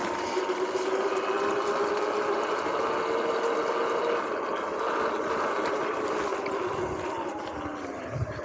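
Electric dirt bike's motor whining steadily as it rides over a grassy trail, over a rushing noise. Near the end the whine falls in pitch and fades as the bike slows down.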